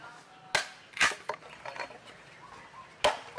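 Axe chopping wood: three sharp blows into a log, the first about half a second in, the next half a second later, and a third near the end, with a few lighter knocks of splitting wood between them.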